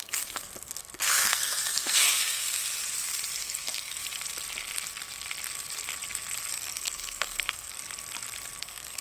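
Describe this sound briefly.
Pork frying in bacon grease in a small titanium fry pan: a steady sizzle full of small crackling pops.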